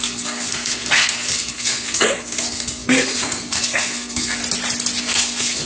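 A pug's claws clicking and scrabbling on a tile floor as it scoots and spins: an irregular run of light ticks and taps, with one sharper knock about two and a half seconds in. A steady low hum runs underneath.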